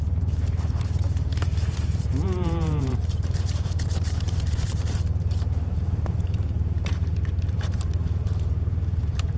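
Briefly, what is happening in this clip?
BMW R 1200 GS Adventure's boxer-twin engine idling steadily while still cold, just after a cold start in −12 °C frost.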